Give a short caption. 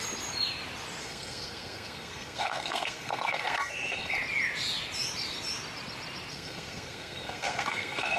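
Birds chirp now and then over a steady outdoor hiss.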